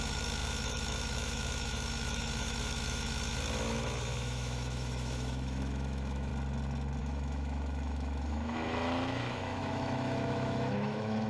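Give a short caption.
DG505MB motorglider's pylon-mounted engine and propeller running, heard from the cockpit.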